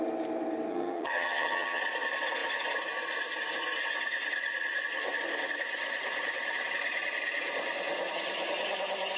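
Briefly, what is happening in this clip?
Drill press with a hole saw, first spinning freely with a steady hum.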